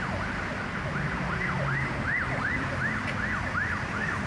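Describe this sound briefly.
An emergency-vehicle siren yelping.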